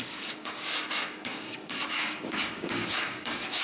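Chalk writing on a chalkboard: a string of short, irregular scrapes and sharp taps as the letters are written stroke by stroke.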